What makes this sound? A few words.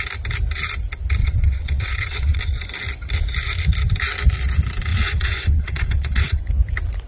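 fishing reel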